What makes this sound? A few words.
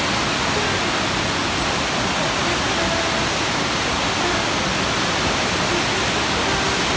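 water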